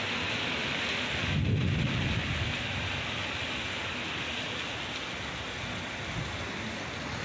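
Heavy tropical downpour hissing steadily on the street and pavement, with one short low rumble about two seconds in.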